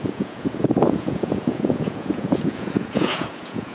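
Wind buffeting a camera's microphone: an uneven low rumble with rapid irregular thumps, easing near the end.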